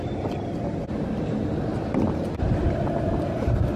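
Low, steady outdoor rumble with a faint hiss, and one sharp click a little over two seconds in.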